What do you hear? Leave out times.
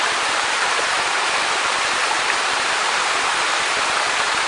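Steady rushing of a waterfall, water sheeting down a steep rock slab.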